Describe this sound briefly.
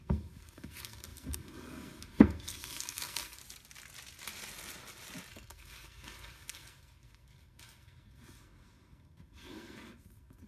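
Clear plastic shrink wrap being torn and peeled off a cardboard box and crumpled, in irregular crinkling bursts. A few sharp clicks cut through.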